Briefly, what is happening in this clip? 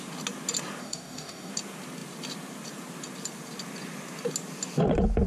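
Small metal clicks and light taps of Weber 32/36 carburetor parts being handled as the float hinge pin is slid into place.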